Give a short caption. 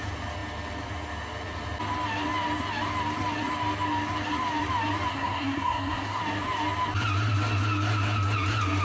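Electric mixer motor running steadily with a low hum and a wavering whine.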